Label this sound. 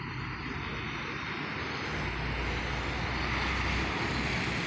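engine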